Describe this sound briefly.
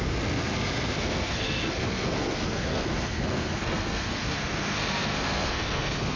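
Wind buffeting the microphone on a moving motorcycle, over the steady hum of a small motorcycle engine.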